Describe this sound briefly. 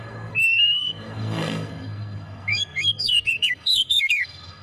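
Male Oriental magpie-robin singing loudly.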